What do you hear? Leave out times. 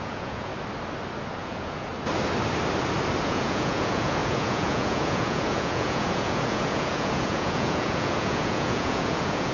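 Steady rushing of water.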